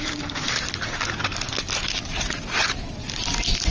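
Small cardboard box being handled and opened by hand: faint rustling and scraping with small clicks, then crinkling of a small plastic packet of screws near the end.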